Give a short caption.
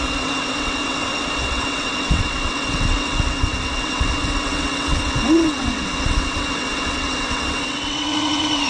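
Electric air pump inflating an air mattress: a steady motor whine.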